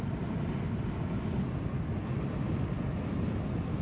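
Steady low road and tyre rumble inside the cabin of a car cruising at motorway speed.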